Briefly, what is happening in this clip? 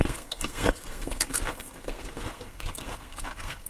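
Close, continuous crunching as frozen slush ice is bitten and chewed: dense, rapid crackles of ice breaking between the teeth.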